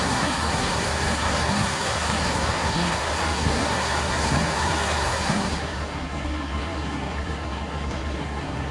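Diesel multiple unit running along the platform, a steady engine hum with heavy rumble and hiss. About five and a half seconds in, the hiss falls away and a quieter steady hum remains.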